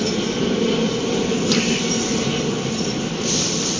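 Steady low rumble, with short scraping sounds about two seconds in and again near the end as the clipped-on bottom cup of an oil-bath air filter is worked loose.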